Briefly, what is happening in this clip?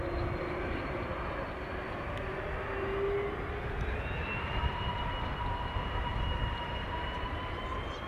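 Jet airliner engines running.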